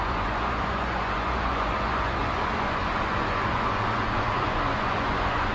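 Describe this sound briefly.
Electric fan running steadily: a constant whir of moving air over a low, even motor hum.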